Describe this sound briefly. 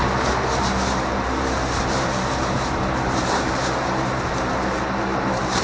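A plastic trash bag and scoop handled in straw bedding: scattered light clicks and rustles over a steady low hum.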